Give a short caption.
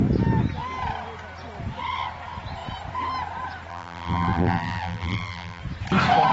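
Common cranes calling: repeated, trumpeting calls from several birds.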